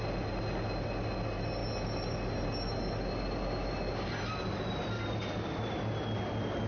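V/Line N-class diesel-electric locomotive, with an EMD 12-645 two-stroke diesel, running loudly close by: a steady low engine drone under a dense mechanical noise. A thin high whine sits on top; it dips in pitch about four seconds in and rises again near the end.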